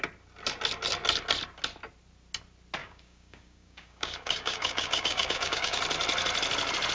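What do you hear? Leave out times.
Wooden Lumière cinématographe: a few separate clicks and clatters as film is threaded into the gate.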